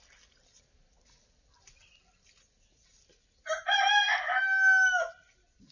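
A rooster crows once, about three and a half seconds in: a single loud call lasting about a second and a half, held at a steady pitch and dropping at the end.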